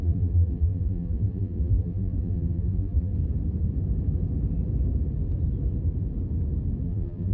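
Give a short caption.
Jet airliner landing, heard from inside the cabin over the wing: a steady, loud rumble of engines and rushing air with a faint hum on final approach.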